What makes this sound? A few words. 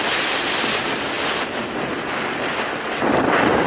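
firework fountain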